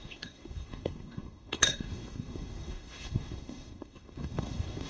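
Metal spoon stirring thick slime in a ceramic bowl, with soft scraping and a few clinks against the bowl. The loudest is a sharp, ringing clink about two seconds in.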